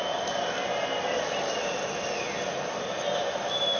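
Steady crowd noise from a football match broadcast playing on a TV in the background.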